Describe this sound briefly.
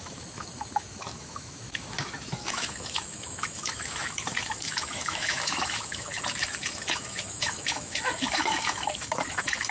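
Water poured from a small metal mug, trickling over hands and splashing onto a steel plate, with scattered small clicks and clinks.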